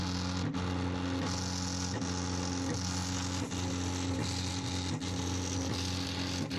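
Stepper motors of a homemade pen-plotting machine running with a steady whine, broken by brief stops every half second to a second, with a hiss that swells and fades.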